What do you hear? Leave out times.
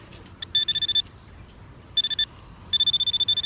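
Metal detector sounding high-pitched target tones as its coil passes over the dug hole.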